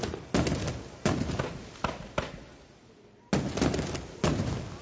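Aerial firework shells bursting: about ten sharp bangs in quick succession, each trailing off in a rumbling echo, with a lull of about a second before the bursts resume.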